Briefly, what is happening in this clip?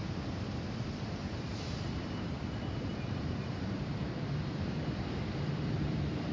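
Airbus A320-216 climbing out after takeoff, its CFM56 turbofan engines making a steady low rumble.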